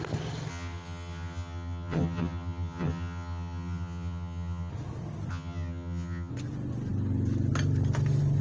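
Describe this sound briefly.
Phone being handled while filming: a few sharp knocks and scattered clicks against the microphone.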